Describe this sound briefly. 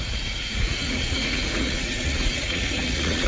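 Mountain bike riding down a dirt singletrack, heard from the bike itself. The rear freehub's ratchet buzzes as the rider coasts, over tyre-on-dirt noise, drivetrain rattle and a low wind rumble on the mic.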